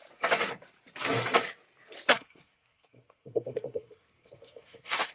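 A heavy elm log being shifted and stood on end on wooden boards: a series of irregular scrapes and knocks of wood on wood.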